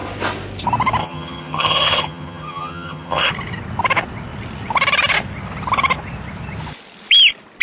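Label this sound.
marmot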